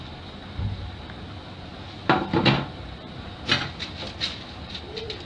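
Kitchenware being set down on a counter: a low thud, then two sharp knocks in quick succession, followed by a few lighter clicks and taps as a board and stacked aluminium foil cups are put in place.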